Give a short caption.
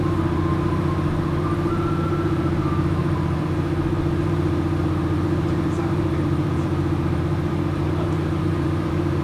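An engine running steadily at idle: a constant low hum made of a few fixed droning tones, with no change in speed.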